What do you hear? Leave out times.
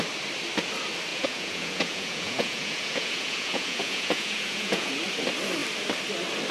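Steady rush of water flowing over rock.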